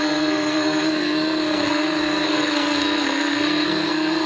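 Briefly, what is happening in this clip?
Electric motor and propeller of an FPV model aircraft, heard through its onboard 808 keychain camera: a steady whine whose pitch wavers slightly with throttle.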